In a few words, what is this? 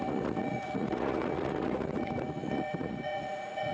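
level-crossing alarm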